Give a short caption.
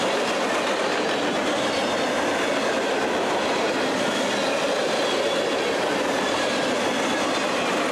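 Freight cars of a long mixed train rolling past at close range: steady, loud wheel-on-rail noise.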